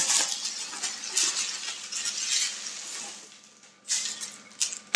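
Plastic packaging wrap and cardboard inserts rustling and crinkling as a camera is lifted out of its box, with short, sharper crinkles near the end.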